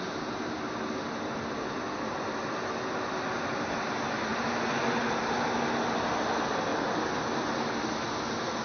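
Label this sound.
jet engine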